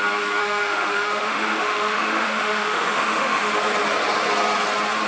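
Steady droning hum made of several held tones over an even hiss, the tones weakening near the end.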